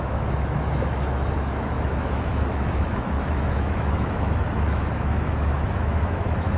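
Steady road traffic noise with a low rumble, with faint high chirps now and then.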